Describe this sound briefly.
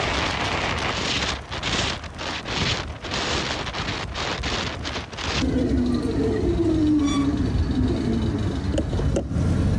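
Wind noise buffeting the microphone of a bicycle on a fast downhill descent: a loud, steady rushing that flutters and dips a few times.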